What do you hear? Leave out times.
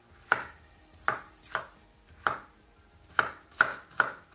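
Kitchen knife chopping broccoli stem on a wooden cutting board.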